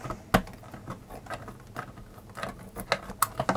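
A thin pointed tool picking and scraping at the edge of a sticker label on a plastic power-supply case, giving a string of small irregular clicks and scratches as the label is lifted.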